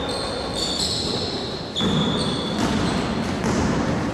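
Basketball bouncing on a wooden gym floor during play, with sneakers squeaking in short high chirps and players' running steps. The sound echoes through the hall, and the bouncing and footfalls get louder about halfway through.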